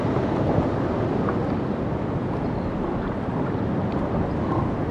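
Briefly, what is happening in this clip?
Sea water lapping and splashing against a stand-up paddleboard, with wind on the microphone, a steady wash full of small splashes.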